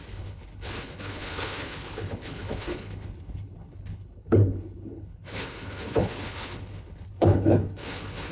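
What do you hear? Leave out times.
Kitchen handling sounds.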